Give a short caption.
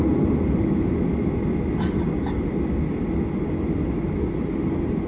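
Cabin noise of a Boeing 737-800 taxiing onto the runway: a steady low rumble from its CFM56-7B engines at taxi power, with a faint steady high whine above it.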